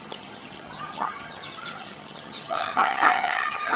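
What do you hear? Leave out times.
Domestic poultry calling in short repeated calls, in loose clusters.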